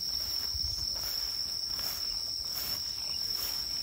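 Evening insects calling: a steady high-pitched trill, with a fainter hiss above it that pulses about twice a second.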